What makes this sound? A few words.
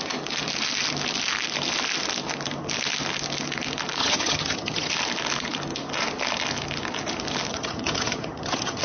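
plastic bag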